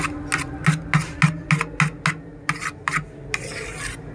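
Wire balloon whisk beating thick curd batter in a stainless steel plate: its wires click against the metal about three times a second, then a longer scrape near the end, as the batter is whisked smooth.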